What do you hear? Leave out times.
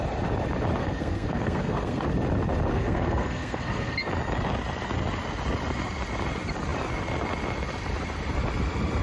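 Wind buffeting the microphone over the steady rumble of a moving vehicle, with a faint steady whine above it.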